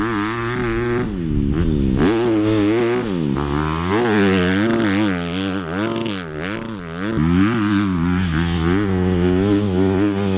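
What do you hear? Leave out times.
Honda CRF250R single-cylinder four-stroke dirt bike, fitted with a Yoshimura RS-9T full exhaust system, being ridden hard. The engine note climbs and falls again and again as the rider works the throttle and gears.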